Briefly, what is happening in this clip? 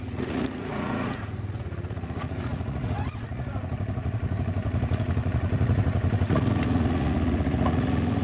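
ATV engine revving up and down under load as the quad climbs a steep, rutted dirt trail, its pitch rising and falling over and over.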